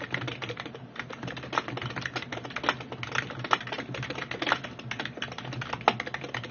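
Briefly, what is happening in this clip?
Fast continuous typing on a BTC 5100C keyboard with BTC dome-with-slider switches.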